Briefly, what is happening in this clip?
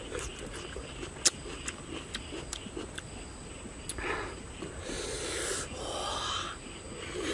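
A man eating close to the microphone.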